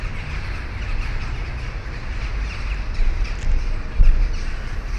luxembourg, under pont adolphe
Standing under a high valley brigge. The constant sound of the distant traffic above, an ambulance with horn passing by and the sound of big groups of crows that gather in a tree nearby. In the end a big group of crows flying away.
international city scapes - topographic field recordings and social ambiences
18 November 2011, ~10:00